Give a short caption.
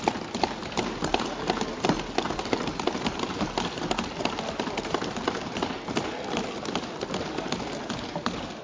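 Many members of parliament thumping their wooden desks in applause: a dense, continuous patter of hand thumps that greets a budget announcement.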